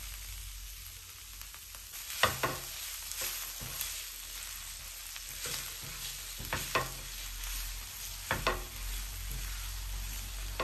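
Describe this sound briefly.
Food frying and sizzling on a hot tawa, with scattered knocks and scrapes of a utensil stirring it against the pan.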